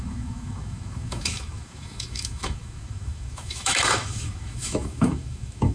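Hands brushing loose manila rope fibres across a wooden cutting board: faint scattered rustles and taps, the loudest a short swish about four seconds in, then a couple of soft knocks near the end.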